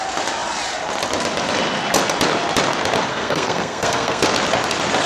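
Rapid, irregular gunfire: many sharp cracks, several a second and thickest from about one and a half seconds in, over the steady din of a large crowd.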